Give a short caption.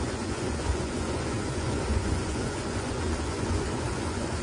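Steady, even rushing noise with no separate events, constant in level throughout.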